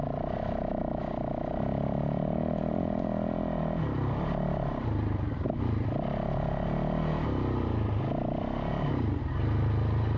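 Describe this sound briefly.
Off-road motorcycle engine running at low trail speed.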